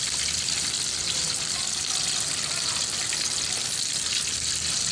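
Chicken deep-frying in hot oil: a steady sizzle with fine crackles.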